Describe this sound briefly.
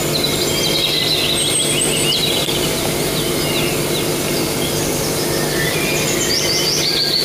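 Songbirds singing in bursts of quick, high chirps and trills that come and go in several phrases, faint, over a steady low background hum.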